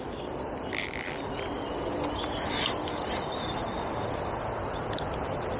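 Small birds chirping and singing faintly over a steady low rush of flowing river water, with a single brief click about halfway through.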